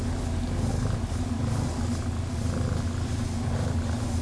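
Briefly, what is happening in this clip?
Domestic cat purring loudly and steadily, a contented purr while her belly is rubbed.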